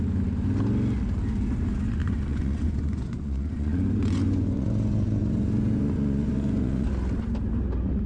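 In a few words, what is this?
ATV engine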